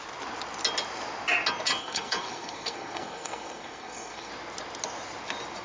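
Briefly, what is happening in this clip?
Hand tools clinking and clicking against a rear brake caliper as its bolts are worked out.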